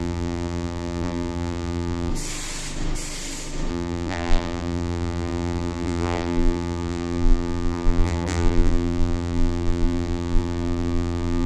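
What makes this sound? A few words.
die-casting machine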